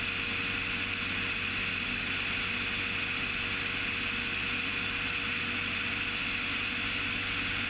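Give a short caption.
Light aircraft's piston engine and propeller droning steadily in cruise flight, with a rush of airflow.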